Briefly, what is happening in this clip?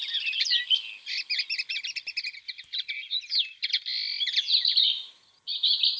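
Southern grey shrike singing close by: a long, varied run of quick chattering and whistled notes, broken only by short pauses, with other small birds singing farther off.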